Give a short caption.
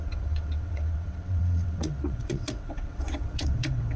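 About a dozen faint clicks of the push buttons on an Audi RNS-E car navigation and radio unit as they are pressed, over a low steady hum.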